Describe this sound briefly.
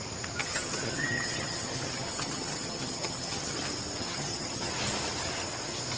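Insects droning steadily at a high pitch.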